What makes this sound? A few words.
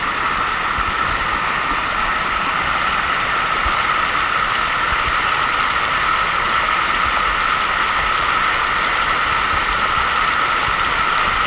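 river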